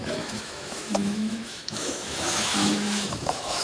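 A quiet pause in a small room: a few short, soft murmurs of a voice, and faint scratching of pens on paper as the words are written down.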